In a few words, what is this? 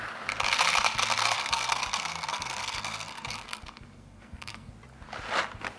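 coffee beans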